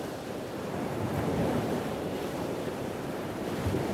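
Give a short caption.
Small waves breaking and washing up a sandy shore in shallow surf.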